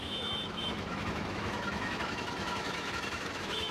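Street traffic noise: a steady din of vehicle engines, with a brief high tone near the start and again near the end.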